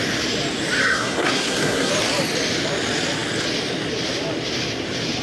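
Electric RC late model cars with 17.5-turn brushless motors running on a clay oval, heard as a steady haze of motor and tyre noise. A brief falling chirp comes about half a second in, and a single sharp click about a second in.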